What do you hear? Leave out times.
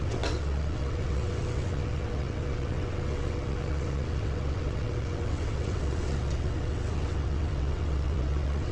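Industrial sewing machine's electric motor humming steadily.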